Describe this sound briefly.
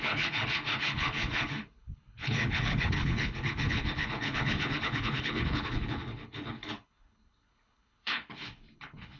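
Handsaw cutting the shoulders of a tenon in 9mm plywood: runs of quick back-and-forth strokes, stopping briefly between runs.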